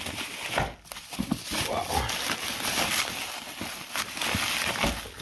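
Bubble wrap and plastic packaging crinkling and rustling as it is handled and pulled away from a boxed suspension part, with a sharp snap about half a second in.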